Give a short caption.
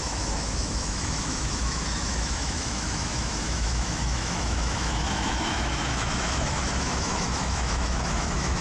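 Street traffic: cars and other vehicles running past.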